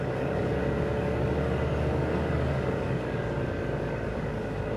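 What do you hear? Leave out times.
Detroit Diesel Series 60 diesel engine of an MCI D4000 coach, heard from the rear seats inside the bus, pulling under load through its Allison automatic transmission.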